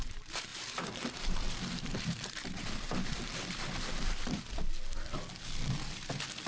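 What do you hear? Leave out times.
Foil trading-card pack wrappers crinkling and crackling as a handful of packs is picked up and handled, with scattered sharp crackles.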